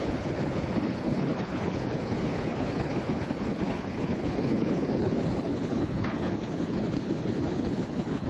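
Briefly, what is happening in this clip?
Wind buffeting the microphone of a camera on a moving vehicle, mixed with its road noise: a loud, steady rush with no break.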